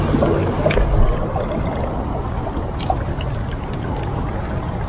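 Steady rush of flowing river water, with a handling knock about a second in and a few faint, scattered ticks.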